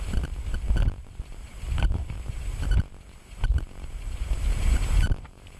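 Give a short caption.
Gusty wind rumbling on the microphone, rising and falling, over the soft, muffled hoofbeats of a horse trotting on a loose arena surface.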